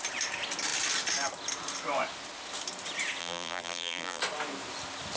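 Irregular metal clinks and knocks as an engine is worked down into an Austin-Healey 100/6's engine bay, with a couple of brief rattles, one of them near the end.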